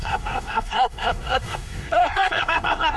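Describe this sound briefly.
A person laughing loudly in a long run of rapid, evenly spaced 'ha' pulses.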